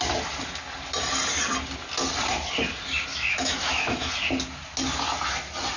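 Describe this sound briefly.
Chicken pieces and masala being stirred and scraped in a steel kadai with a metal spatula. They sizzle as they fry, and the spatula clinks against the pan.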